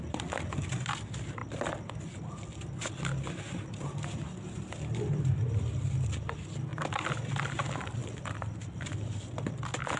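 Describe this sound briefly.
Dry, crumbly lumps of sand-cement mix crunching and breaking apart in bare hands, with loose grit falling into a plastic tub.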